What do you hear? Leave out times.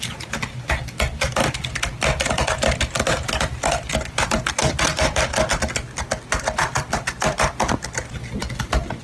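Typing on a computer keyboard: rapid keystrokes that come thicker and faster as it goes on, over a low steady hum.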